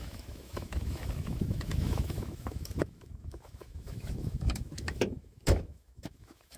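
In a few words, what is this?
car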